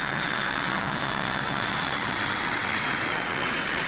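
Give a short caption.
Twin General Electric F404 turbofan engines of Canadian CF-18 Hornet fighters taxiing: a steady, loud jet noise with a high whine that drifts slowly up and down in pitch.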